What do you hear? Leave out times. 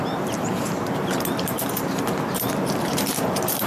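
Irregular clinks and rattles of a guide-dog harness's metal buckles and fittings as it is fastened on the dog.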